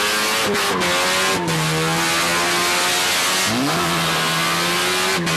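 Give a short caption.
Naturally aspirated Mazda 13B rotary engine in a Suzuki Carry kei truck revving high while drifting.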